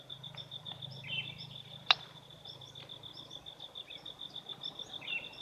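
An insect's steady, fast-pulsing high trill with small bird chirps repeating around it, and one sharp click about two seconds in.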